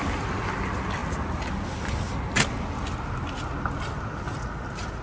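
Street ambience: steady car traffic noise with faint footsteps on the pavement, and one sharp click about two and a half seconds in.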